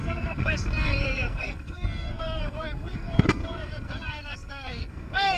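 Wind buffeting the microphone with a heavy low rumble, while voices talk over it; one sharp click about three seconds in.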